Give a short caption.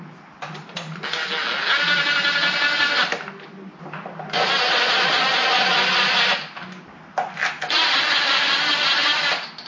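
Cordless power driver running in the new automatic transmission filter's 10 mm bolts.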